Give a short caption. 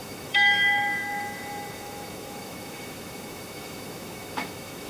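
Bell in a wooden bell tower, rung by a cord pulled by hand.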